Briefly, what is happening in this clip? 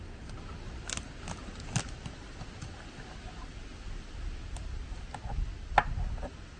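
Scattered light clicks and knocks over a low steady rumble.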